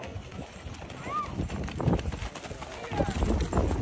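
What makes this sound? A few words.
horse hooves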